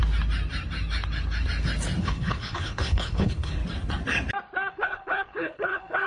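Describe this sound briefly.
Laughter throughout.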